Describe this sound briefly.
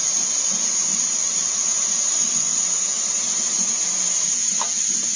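Richpeace automatic pattern sewing machine stitching a shoe upper.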